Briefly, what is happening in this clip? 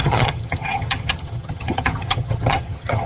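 Hands routing and fitting a car-audio wiring harness behind the dash trim: scattered light clicks and rustles of wire and plastic connectors at irregular intervals, over a faint steady low hum.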